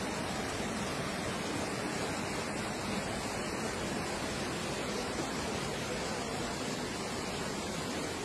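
Muddy floodwater rushing down a street as a fast torrent, pouring over a low barrier; a steady, loud, unbroken roar of water.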